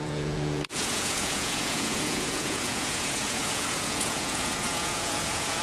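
Honeybees humming at the hive: a steady low drone for about a second, cut off abruptly and followed by a steady, even hiss.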